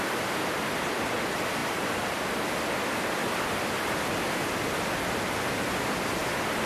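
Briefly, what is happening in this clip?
Flash-flood water, thick with mud and woody debris, rushing steadily; an even, loud rush that never lets up.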